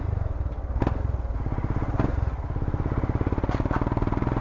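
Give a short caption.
Royal Enfield Himalayan's single-cylinder engine running through an aftermarket Power Race slip-on exhaust while riding.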